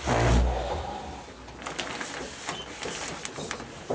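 A piano bench being set up for a child at a grand piano: one heavy low thump about half a second in, then scattered light clicks and knocks.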